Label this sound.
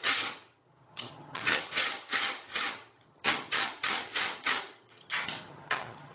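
impact wrench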